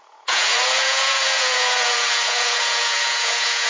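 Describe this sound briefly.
Random orbital sander running steadily on a fir shelf board: a loud, high whine over the hiss of sanding.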